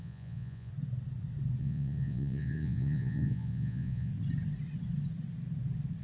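Low, steady rumble of road traffic, cars and motorcycles passing on a rain-wet street.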